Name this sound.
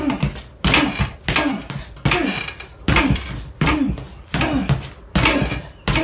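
kicks on dummy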